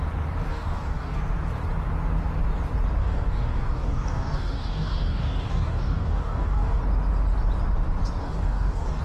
all the mornings of the ... - apr 27 2013 sat
Maribor, Slovenia